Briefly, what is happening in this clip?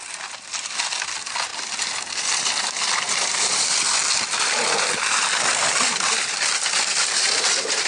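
A steering sled sliding down an icy, packed-snow run, its runners and base scraping over the ice.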